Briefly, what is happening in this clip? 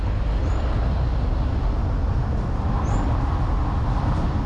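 A vehicle driving with a steady low rumble of engine and road noise.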